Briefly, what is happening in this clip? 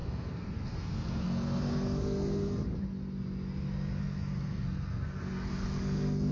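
Aprilia sport motorcycle engine heard onboard at track pace, revving up hard and dropping back several times as the throttle is opened on the straights and eased for the corners, over steady wind rush.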